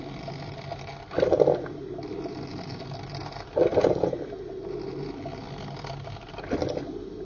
Haltern - Coffee machine
The lovely sound of stertorousness of the coffee machine in the morning.